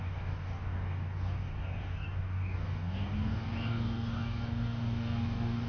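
A steady low engine hum with small birds chirping over it. About two and a half seconds in, a second engine rises in pitch and then holds steady.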